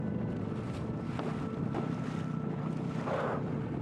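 Boat engine running steadily under wind on the microphone and sea noise, with a short hiss a little after three seconds in.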